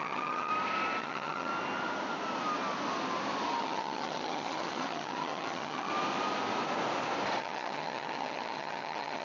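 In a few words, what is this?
siren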